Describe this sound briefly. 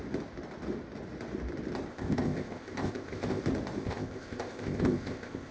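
Many fireworks going off at once: a constant barrage of overlapping bangs and crackling from aerial shells bursting.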